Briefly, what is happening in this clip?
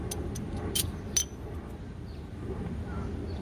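Scattered metallic clicks and clinks from a wrench working a motorcycle's clutch adjuster lock nut.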